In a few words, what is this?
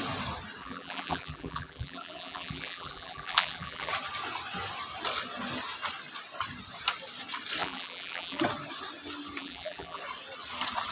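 water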